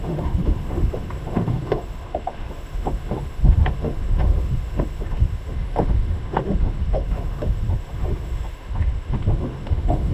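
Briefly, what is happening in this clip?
Wind buffeting the microphone and water slapping against a bass boat's hull as a steady low rumble, with many light clicks and knocks scattered irregularly throughout.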